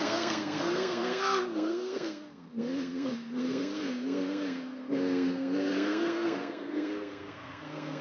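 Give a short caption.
Porsche 911 rally cars at full throttle, one after another, their flat-six engines revving hard and shifting up through the gears.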